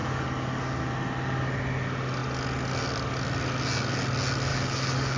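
Fishing boat's engine running steadily under way, a constant low hum, with a hiss that comes and goes from about halfway through.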